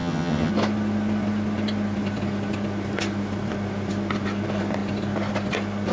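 Wire whisk tapping and scraping against the rim and sides of a plastic mixing bowl as batter is scraped out: a few faint, scattered clicks, the sharpest a little after five and a half seconds in, over a low steady hum. A denser, louder rustle starts just before the end.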